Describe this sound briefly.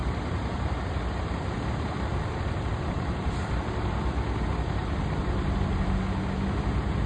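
Diesel engine of a Cat high-reach demolition excavator running steadily with a low hum.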